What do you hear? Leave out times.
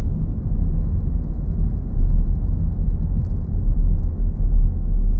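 Car cabin noise while driving: a steady low rumble of engine and tyres on a wet road.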